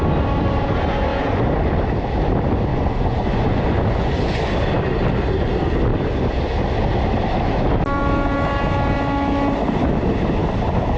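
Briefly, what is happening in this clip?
Diesel multiple-unit passenger train running at speed, heard from on board: a steady rumble of wheels on the rails.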